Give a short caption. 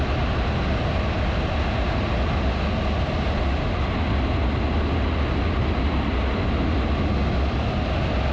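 Freefall wind rushing over a skydiver's helmet-mounted camera microphone: a loud, steady noise.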